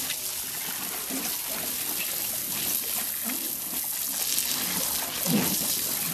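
Water from a garden hose spraying and splashing onto a baby elephant sitting in a plastic tub: a steady hiss of running water. A few short low sounds come through now and then, the loudest about five and a half seconds in.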